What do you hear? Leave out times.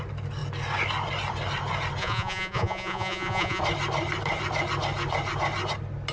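Metal spoon scraping round a ceramic bowl, quickly stirring thick, wet oat-and-cocoa batter.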